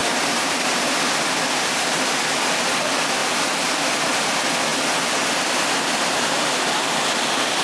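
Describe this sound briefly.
Magura waterfall rushing close by: a loud, steady hiss of falling water that does not let up.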